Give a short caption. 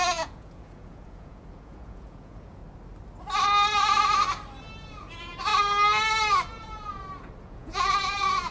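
Goats bleating.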